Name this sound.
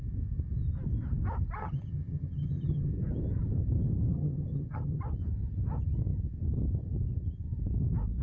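dog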